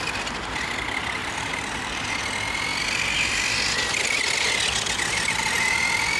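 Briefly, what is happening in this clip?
Helion Dominus 1/10 short-course truck's brushed electric motor and gears whining, the pitch rising and falling as it speeds up and slows down.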